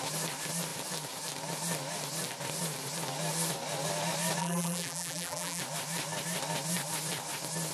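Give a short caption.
String trimmer (weed eater) engine running steadily at cutting speed, its line slashing through tall, thick grass, with the engine note wavering slightly as it works.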